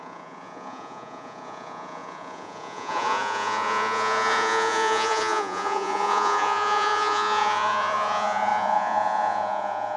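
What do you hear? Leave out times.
Engine and propeller of an aerobatic radio-controlled model plane in flight, a buzzing pitched note.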